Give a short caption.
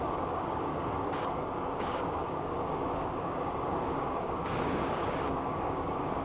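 Steady in-flight cockpit noise of a Cessna Citation Encore business jet: an even rush of airflow and engine hum, with a few brief patches of brighter hiss.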